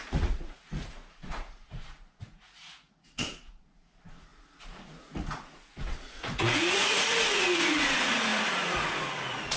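A few scattered knocks and clicks of handling, then about two thirds of the way in a vacuum cleaner switches on with a loud rush of air, its motor whine rising briefly and then winding down as the noise fades: a quick power test of a freshly wired outlet.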